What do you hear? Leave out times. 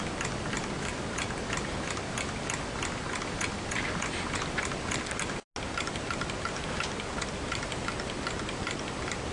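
Small model Stirling hot-air engine running, its moving parts making a rapid, even ticking like a clock.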